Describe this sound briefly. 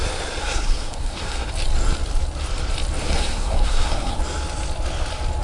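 Bicycle jolting over a rough, broken tarmac path: constant rattling and knocking from the bike and its mounted camera, with wind rumble on the microphone. A single sharp knock.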